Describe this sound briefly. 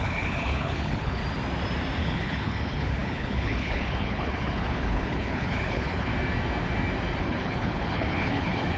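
Twin Garrett TFE731 turbofans of a Learjet 35A at takeoff power during the takeoff roll: a thin high whine over a steady rushing jet noise.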